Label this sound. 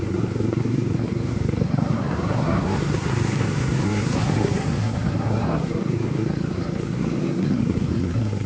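motorcycle engine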